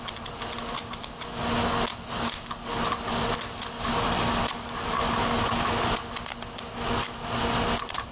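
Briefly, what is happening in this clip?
Electric arc from a 13.8-volt power supply crackling and popping irregularly as a live wire is held against a motherboard's northbridge chip, burning into it. A faint steady low hum runs underneath.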